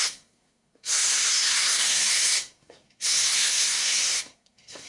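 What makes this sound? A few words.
spray adhesive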